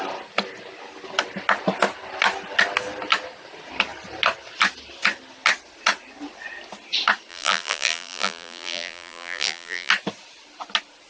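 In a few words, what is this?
slime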